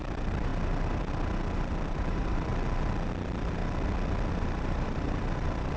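Loud, steady rushing noise like static, unchanging throughout, with a faint steady high tone underneath.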